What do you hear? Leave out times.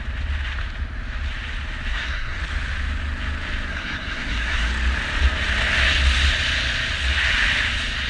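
Beta dirt bike engine running under way, with wind rumbling on the microphone.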